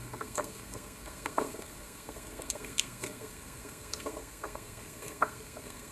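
Sticky red novelty slime tangled with rubbery toy spaghetti noodles, squished and pressed under fingertips: faint, irregular wet clicks and sticky pops.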